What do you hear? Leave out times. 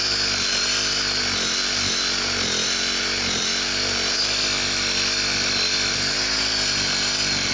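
Reciprocating saw (sawzall) with a wood blade running continuously as it cuts through a tree root in the ground, its motor pitch wavering as the blade loads up in the wood.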